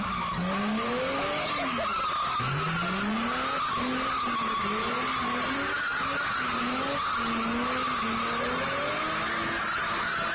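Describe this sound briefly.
A BMW E30 'Gusheshe' straight-six engine revving hard in repeated rising pulls while the car spins on the spot, its rear tyres screeching against the tarmac. Loud throughout.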